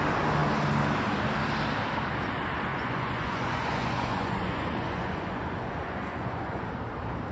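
Road traffic noise: a car's tyres and engine on the street, loudest at the start and slowly fading.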